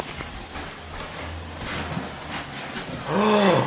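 A low steady hum with a few faint clicks, then near the end one drawn-out vocal sound that rises and falls in pitch, lasting well under a second.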